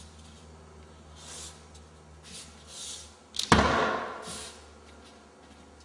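Hands handling cornice against the wall, with short rubbing and scraping swishes as the cornice is pressed into the wet cornice cement and the excess is wiped off with a finger. About halfway through there is one loud knock, over a steady low hum.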